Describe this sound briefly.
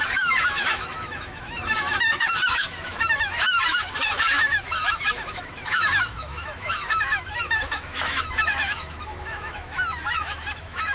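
A flock of greater white-fronted geese calling in flight.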